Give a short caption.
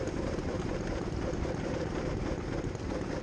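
Go-kart running at speed: a steady, loud rumble with a humming tone held through it.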